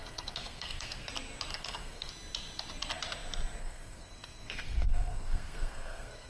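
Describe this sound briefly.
Computer keyboard typing: a quick run of quiet keystrokes as an email address is entered, with pauses between bursts.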